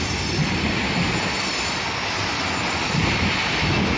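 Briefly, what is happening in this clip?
Canadian Pacific freight train of tank cars rolling steadily past: wheels on rail clattering over the joints, with wheel squeal swelling and fading.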